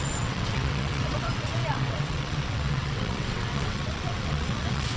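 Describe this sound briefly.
Busy market ambience: scattered voices and chatter over a steady low rumble.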